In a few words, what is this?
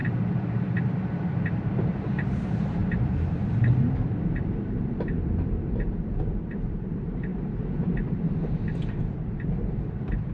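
turn signal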